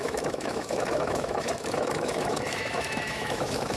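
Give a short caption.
Plastic toy tractor and trailer being pulled on a string over gravel, their wheels giving a busy, steady rattle.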